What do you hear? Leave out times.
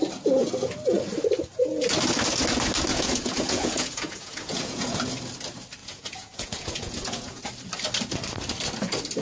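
Domestic pigeons cooing on and off, several birds overlapping, with a few short rushes of wing flapping.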